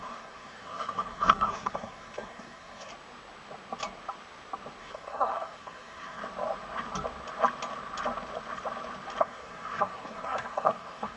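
Small waves lapping and gurgling against the hull of a small sailing catamaran as it moves slowly through the water, in irregular little splashes and pops.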